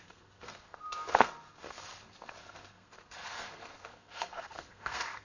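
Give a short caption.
Cardboard packaging being handled: a printed sleeve slid off a black cardboard box and the box lid opened, giving a run of rustles, scrapes and light knocks.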